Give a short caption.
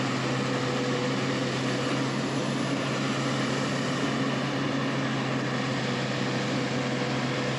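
Large crawler excavator's diesel engine running at a steady speed, an even low hum with no knocks or impacts.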